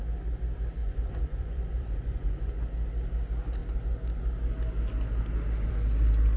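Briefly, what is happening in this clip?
1.5-ton Lennox heat pump outdoor unit running in cooling mode, a steady low hum from its compressor and condenser fan. Now and then metal clinks and rattles of brass refrigerant fittings and hand tools being handled close by.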